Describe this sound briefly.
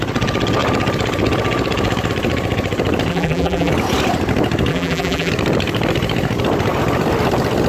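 Motorcycle engine running steadily under way on a dirt trail, mixed with wind rush and tyre noise.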